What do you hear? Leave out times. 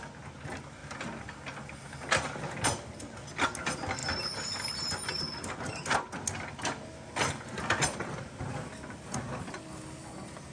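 Kobelco excavator's diesel engine running steadily under load, with many irregular clanks and scrapes of the steel bucket working against rock.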